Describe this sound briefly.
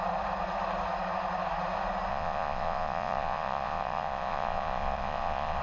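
Blade 350 QX3 quadcopter's four electric motors and propellers whirring steadily in flight, heard from its onboard camera, their pitch drifting up and down as the throttle changes, over a low rumble.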